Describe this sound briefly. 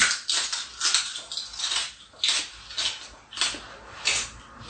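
Close-up chewing of crispy deep-fried pork skin.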